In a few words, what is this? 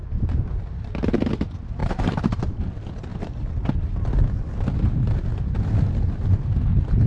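inline skates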